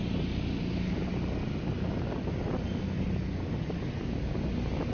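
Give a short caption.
Motorcycle and scooter engines running in street traffic, heard from a moving motorbike. A steady engine drone swells a couple of times.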